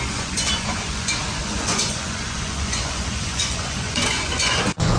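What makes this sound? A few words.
spoon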